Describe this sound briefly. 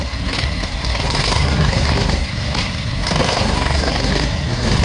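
Tractor engine running.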